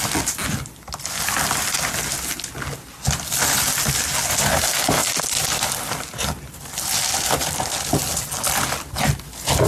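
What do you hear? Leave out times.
Hands squeezing and pressing foam-bead slime (floam), the beads crackling and crunching in repeated presses, with sharp little pops from the slime.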